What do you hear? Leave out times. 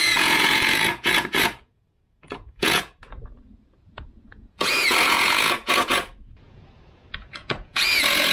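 Cordless impact driver driving screws into wooden braces.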